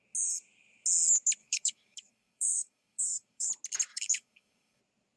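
Rufous hummingbird calling: short, very high squeaky chips repeated about every half second, with a quicker jumble of chips around the middle.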